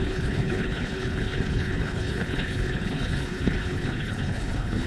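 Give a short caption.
Sea-Doo personal watercraft engine running under way, its pitch dipping and climbing back several times as the throttle is eased and reopened, over a steady rush of wind noise on the microphone.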